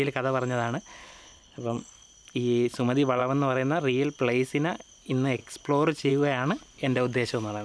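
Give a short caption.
Night insects chirping.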